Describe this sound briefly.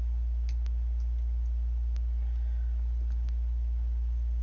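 A loud, steady low hum runs under faint scattered clicks and rustles of deco mesh and clothespins being handled.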